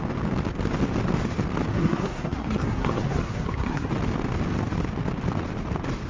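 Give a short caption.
Kawasaki Versys 650's parallel-twin engine running steadily at low speed.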